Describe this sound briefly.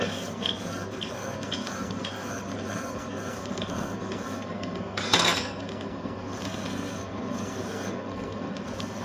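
Small lathe running steadily while a hand-held cutting tool scrapes a spinning green ebonite pen blank, turning it down into a pen part.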